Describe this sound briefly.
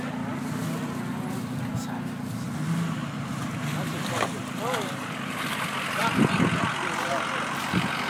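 Ford F-250 diesel pickup's engine running at low revs, a steady low drone, as the truck backs slowly through mud.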